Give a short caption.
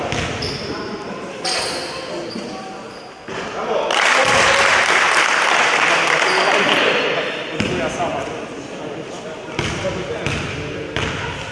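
Indistinct chatter of several voices in a large echoing room, mixed with frequent knocks and thuds.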